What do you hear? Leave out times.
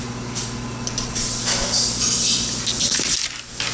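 Sheets of drawing paper rustling and being handled close to the microphone, with scattered clicks and scrapes, over a steady low hum.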